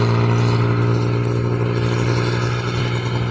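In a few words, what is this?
combine harvester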